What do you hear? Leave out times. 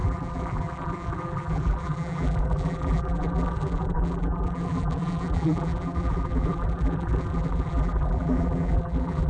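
Suzuki GS 150 SE's single-cylinder four-stroke engine accelerating hard from a rolling start.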